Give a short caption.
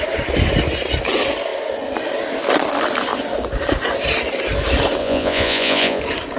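Axial SCX10 II radio-controlled crawler working its way over stone slabs: tyres scraping and grinding on rock in short, irregular strokes over a faint steady electric drivetrain whine.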